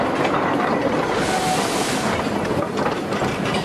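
Narrow-gauge freight wagons rolling past on light railway track, their steel wheels running on the rails with a dense run of small clicks and knocks.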